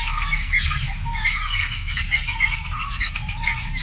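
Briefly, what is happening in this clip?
Forest birds calling together: many overlapping high chirps and calls.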